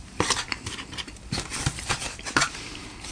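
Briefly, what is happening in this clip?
Fork scraping and tapping in a foil tray of loaded waffle fries and chicken: a string of faint, irregular clicks and scrapes.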